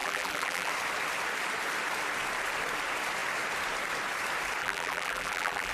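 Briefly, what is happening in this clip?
Large concert-hall audience applauding, a dense and steady ovation that begins just after the orchestra's final chord.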